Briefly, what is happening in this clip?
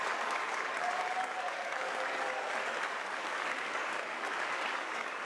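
A large audience applauding steadily.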